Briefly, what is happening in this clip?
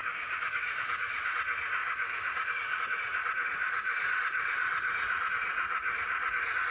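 Sound-fitted N gauge model of a BR Standard Class 5 steam locomotive running, its onboard speaker playing a continuous steam exhaust beat, thin and without bass.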